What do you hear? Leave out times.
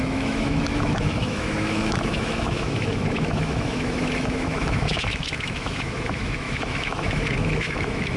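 Porsche flat-six engine heard from inside the cabin under hard driving, its revs climbing and dropping several times, with wind and road noise over it.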